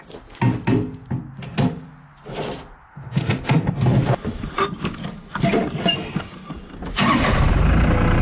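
A series of irregular knocks and rattles, then the sawmill's engine starts suddenly about three-quarters of the way in and runs steadily.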